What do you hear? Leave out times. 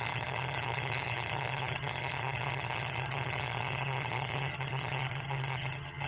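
Motorcycle engine running steadily under way: a constant, unchanging drone with no revving up or down.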